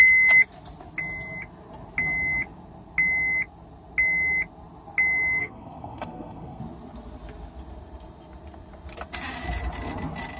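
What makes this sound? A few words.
car ignition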